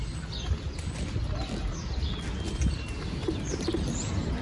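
A pushchair rolling over paving: a steady low rumble with a few sharp knocks about three and a half to four seconds in, and faint bird chirps.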